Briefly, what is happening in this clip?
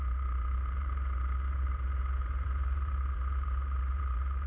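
Paramotor engine and propeller running steadily in flight.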